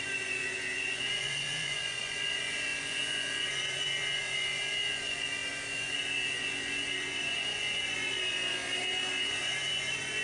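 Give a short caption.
Revell Rotobot three-channel micro RC helicopter flying: a steady high whine of its small electric motors and whirring rotors, the pitch wavering gently up and down.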